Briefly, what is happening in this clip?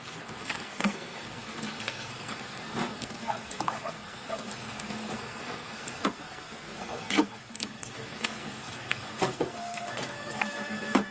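Ladle stirring vegetables in coconut milk in a metal pot, with irregular clinks and scrapes of the ladle against the pot.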